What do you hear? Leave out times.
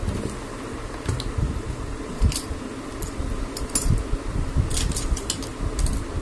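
Plastic parts of an HP 241 laptop being handled and taken apart by hand.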